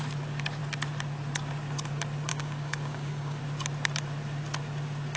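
Steady low hum of a vehicle heard from inside its cabin, with scattered small clicks and ticks, several a second at irregular spacing.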